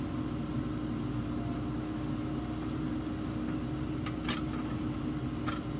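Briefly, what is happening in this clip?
JCB 3DX backhoe loader's diesel engine running steadily as the backhoe works, with a few short sharp clanks scattered through.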